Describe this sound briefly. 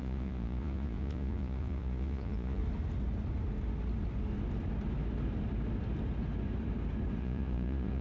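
Airbus A320 heard from inside the cabin during landing.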